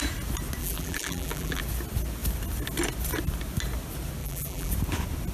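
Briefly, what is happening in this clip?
Scattered light metallic clicks and rattles, irregular rather than rhythmic, of a hand socket tool working on the connecting-rod cap bolts of a Toyota 4A-GE engine's bottom end.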